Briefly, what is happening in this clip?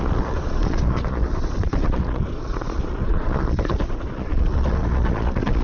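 A wheel rolling fast over a packed-dirt forest trail: a steady rumble and crunch, with many sharp knocks and clicks scattered throughout as it runs over roots, stones and twigs.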